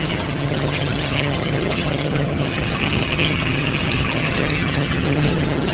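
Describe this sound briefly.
Steady wind noise rumbling on the microphone.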